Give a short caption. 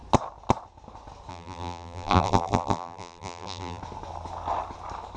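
Paintball markers firing.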